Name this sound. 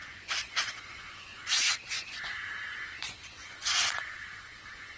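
handling noise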